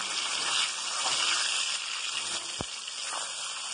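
Marinated chicken sizzling faintly in hot oil with browned onions in a kadai, as it starts to be stir-fried, with one faint knock about three seconds in.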